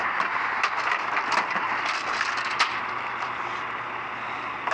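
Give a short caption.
Heil 5000 rear-loader garbage truck running.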